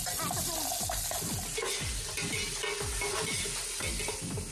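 Garlic, lemongrass and kaffir lime leaves sizzling in hot oil in an aluminium pot, stirred with a metal ladle that scrapes and clinks against the pot in regular strokes, about two or three a second.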